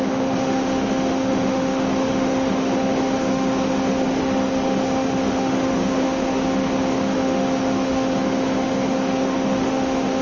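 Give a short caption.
Yanmar 4TNV98CT four-cylinder diesel engine idling steadily, its pitch constant with no revving.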